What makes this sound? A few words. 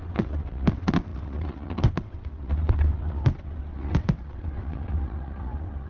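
fireworks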